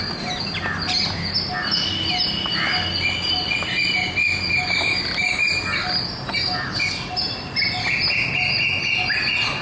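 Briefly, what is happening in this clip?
Outdoor chorus of wild birds chirping and trilling, many calls overlapping.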